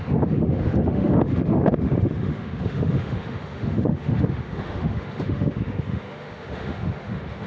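Wind buffeting the microphone in irregular gusts, a loud low rumble that eases off in the last couple of seconds.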